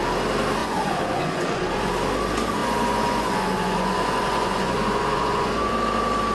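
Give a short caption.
Rough-terrain crane's diesel engine revving up and down several times.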